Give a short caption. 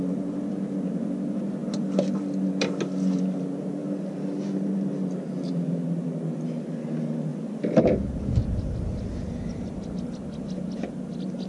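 A steady low engine hum.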